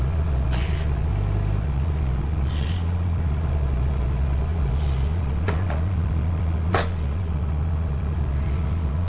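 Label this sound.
digger engine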